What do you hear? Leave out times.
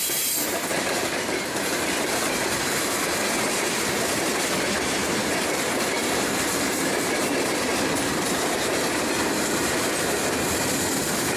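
Freight cars of a long mixed freight train, covered hoppers and tank cars, rolling past close by: a steady rumble and roar of steel wheels on the rails, with wheel clatter and some high-pitched wheel squeal.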